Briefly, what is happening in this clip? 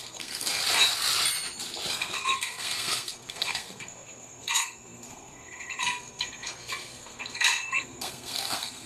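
Plastic wrapping crinkling and rustling as punching-ball parts are unwrapped and handled, with scattered light clicks and metallic clinks from the parts.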